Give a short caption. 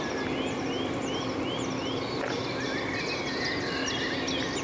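Songbirds chirping and trilling over a faint steady hum.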